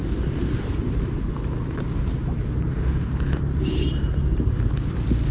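Steady low rumble of wind buffeting the microphone, with light splashing from a hooked catfish thrashing at the water's surface.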